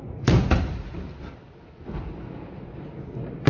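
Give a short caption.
Aerial firework shells (Maltese murtali) bursting overhead: about nine sharp bangs at uneven intervals, some coming in quick pairs and triples, each trailing off over a low background rumble.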